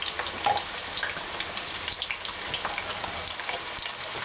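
Sweet potato wedges frying in hot oil in a pan: a steady sizzle with many small pops and crackles.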